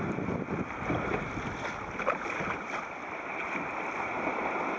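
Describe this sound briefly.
Choppy sea water sloshing and splashing around a kayak's bow, with waves washing over nearby rocks, heard through a camcorder's waterproof housing.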